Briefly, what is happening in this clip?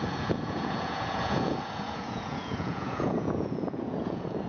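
Class 153 diesel multiple unit pulling away, its underfloor Cummins six-cylinder diesel engine running under load with a low rumble.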